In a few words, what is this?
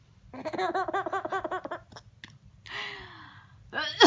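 baby laughter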